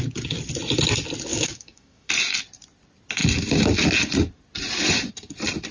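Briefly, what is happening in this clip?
Jewelry pieces being handled and slid on a hard work board: scraping and rustling in several stretches, with a few sharp knocks and clinks. The board itself is loud to handle things on.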